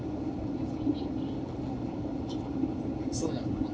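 Steady cabin drone inside a Boeing 767 airliner during its descent: engine and airflow noise with a constant low hum.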